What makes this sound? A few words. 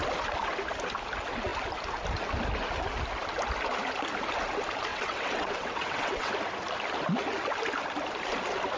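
lake waves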